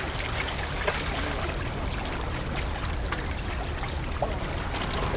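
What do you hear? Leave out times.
Large car ferry under way, its engines giving a low, steady rumble, with water washing along the shore.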